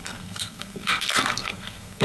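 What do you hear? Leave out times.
Close-up eating sounds: crab leg shells cracking and crunching, with chewing and smacking, in many quick sharp clicks.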